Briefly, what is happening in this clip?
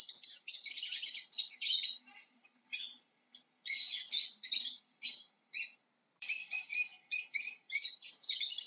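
Lovebirds chirping.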